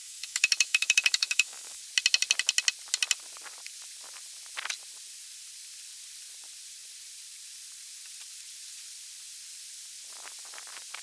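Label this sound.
axe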